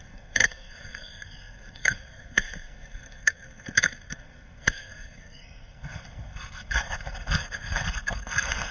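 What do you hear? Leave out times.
A plastic toolbox scraping and knocking against a wooden cargo box as it is handled and packed.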